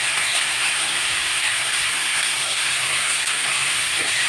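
Grated squash, chicken breast and onion frying in oil in a pan: a steady sizzle with a few faint pops.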